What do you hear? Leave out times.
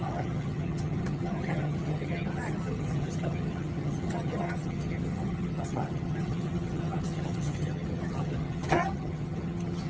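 Steady low rumble of an airliner cabin, with indistinct voices of passengers and crew and a few short knocks.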